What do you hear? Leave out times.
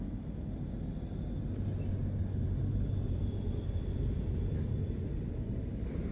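Articulated low-floor Pesa tram passing close by with a steady low rumble that builds as it nears.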